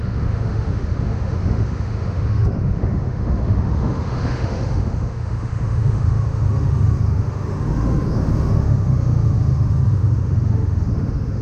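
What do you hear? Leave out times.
Motorcycle under way on the road: steady wind buffeting the microphone over the engine and tyre noise.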